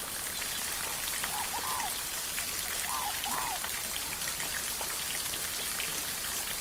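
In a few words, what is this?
animal call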